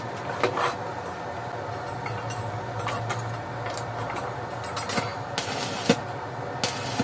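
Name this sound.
arc welder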